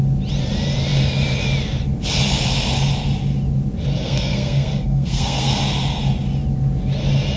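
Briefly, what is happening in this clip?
A woman breathing slowly and deeply, about seven breaths in and out in a row, each a rush of air with a short pause between. A faint steady low hum runs underneath.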